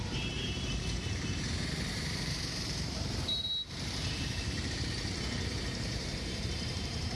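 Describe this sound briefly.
Mixed street traffic of cars, motor scooters and auto-rickshaws with engines running, under a steady rumble. Short horn toots sound again and again.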